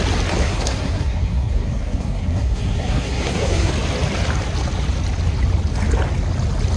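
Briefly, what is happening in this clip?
Small lake waves washing and breaking on a stony shore, swelling and fading a few times.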